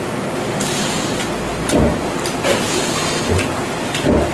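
Close-miked eating sounds of a man chewing spicy fried fish ball, with a soft low thud about two seconds in and another near the end, and a few faint clicks.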